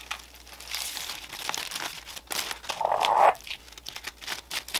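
Aluminium foil crinkling and crackling as hands unwrap a foil-wrapped meat roll, with a louder half-second rustle of the foil about three seconds in.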